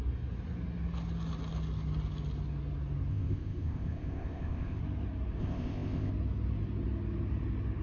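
Steady low rumble of a motor vehicle engine running close by, its pitch shifting slowly.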